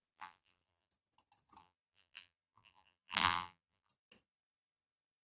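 Light clicks and taps of a circuit board and its wiring being handled and set back onto a TV's sheet-metal chassis, with one louder clatter about three seconds in.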